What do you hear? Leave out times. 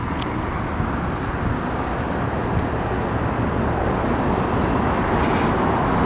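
Steady, even roar of outdoor road traffic, slowly growing a little louder.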